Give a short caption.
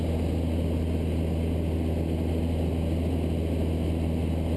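Single-engine Cessna's piston engine and propeller droning steadily in the cockpit, heard from inside the cabin.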